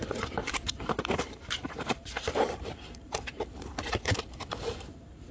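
Cardboard product box being opened and its packed contents handled: a busy run of rustles, scrapes and light taps that stops about half a second before the end.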